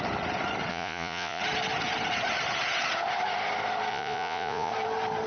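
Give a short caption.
Drift car sliding through a continuous drift, its engine held at high revs over the hiss of tyres skidding on asphalt. The car holds a steady engine note for the whole slide.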